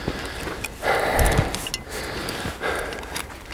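A man's heavy breathing after a drink of water: a long breath out a little over half a second in, then two shorter ones near the end.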